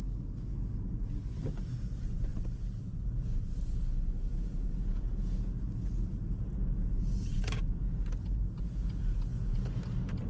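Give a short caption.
In-cabin drive sound of a 2017 BMW 116d.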